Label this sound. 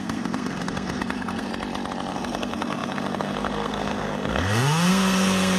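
chainsaw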